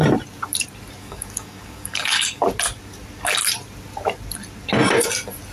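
Drinking from an opened soft-drink can: short wet sips and swallows, with two brief slurps about two and three seconds in, and a louder knock or breath about four and a half seconds in.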